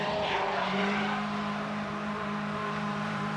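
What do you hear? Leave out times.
Renault Spider Trophy's mid-mounted Clio Williams four-cylinder, rated at 180 hp, running hard on track at fairly steady revs.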